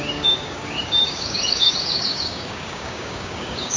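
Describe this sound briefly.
Birds chirping and calling over a steady outdoor hiss: short arching notes repeated again and again.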